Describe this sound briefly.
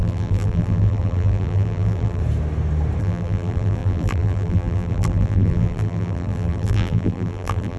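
Broad flat trimming blade paring horn from a donkey's hoof, with crisp slicing and scraping strokes at irregular intervals over a steady low rumble.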